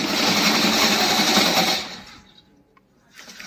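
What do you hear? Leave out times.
Brushless electric drive motors and tracks of a Vigorun VTLM600 remote-control mowing tank running as it drives.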